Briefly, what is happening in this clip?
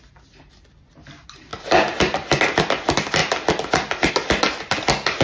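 A deck of oracle cards being shuffled by hand.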